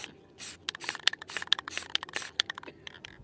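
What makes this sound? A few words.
spray can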